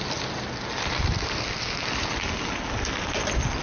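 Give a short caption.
A mountain bike rolls past close by and away, with its tyres on asphalt and scattered light clicks from the drivetrain.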